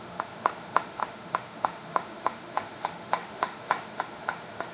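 Chef's knife chopping celery on an end-grain wooden cutting board: an even run of crisp knocks, about three a second.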